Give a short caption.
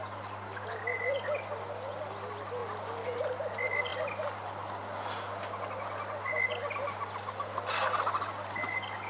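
A chorus of frogs calling at a waterhole.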